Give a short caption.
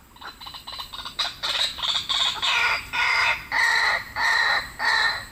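White-breasted waterhen calling.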